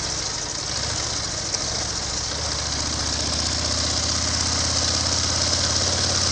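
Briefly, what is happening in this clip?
1930 BSA 770 cc V-twin motorcycle engine running under way.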